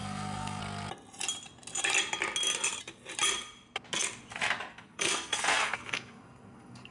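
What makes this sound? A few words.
coffee machine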